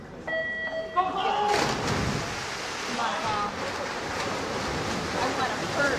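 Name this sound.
start signal, crowd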